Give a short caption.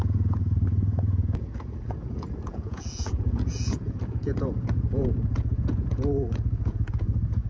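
Motorcycle engine running steadily at low speed.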